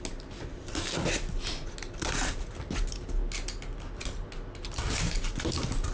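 Packing tape being cut and slit open on a cardboard shipping case: a few short scraping strokes, with the rustle of the box being handled.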